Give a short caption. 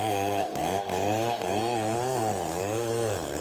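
Stihl 070 two-stroke chainsaw running at full throttle under load, ripping lengthwise along a log. The engine note wavers rapidly up and down as the chain bites into the wood.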